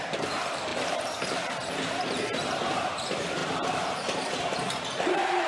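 Basketball arena game sound: a large crowd's steady noise with a ball bouncing on the hardwood court as irregular sharp knocks. About five seconds in, the crowd swells with a long falling call.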